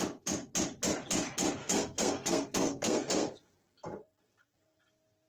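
Hammer blows in a fast, even run of about fourteen strikes, roughly three and a half a second, stopping about three and a half seconds in, then one last blow half a second later.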